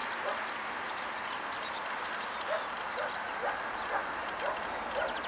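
Small birds chirping and twittering over a steady distant rush of jet noise from an Airbus A330-300 early in its takeoff roll. A quick run of high ticks comes near the end.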